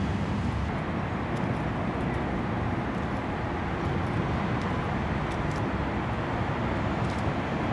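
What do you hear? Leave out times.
Steady outdoor city ambience: a continuous wash of distant traffic noise.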